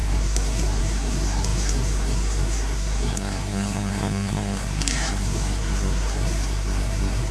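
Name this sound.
mains hum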